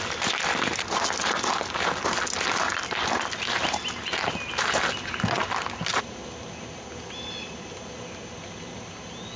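Footsteps crunching on a gravel path, several people walking downhill at an uneven pace. About five and a half seconds in, the footsteps cut off suddenly to quiet outdoor air with two faint bird chirps.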